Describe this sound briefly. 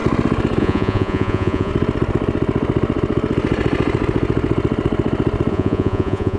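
Small motorbike engine running while riding.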